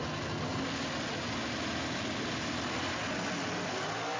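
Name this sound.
drag car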